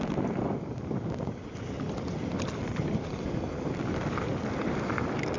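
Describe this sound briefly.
Wind buffeting the microphone of a camera on a mountain bike descending a loose gravel track at close to 30 mph, over the rumble of knobbly tyres on stones, with scattered small clicks and knocks from the bike.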